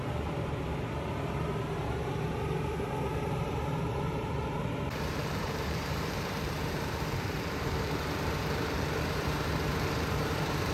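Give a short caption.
Hot air balloon inflation: a propane burner firing into the envelope with a steady rushing blast over the low hum of the inflator fan's engine.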